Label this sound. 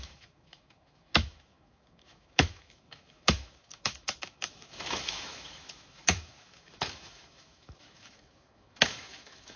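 chopping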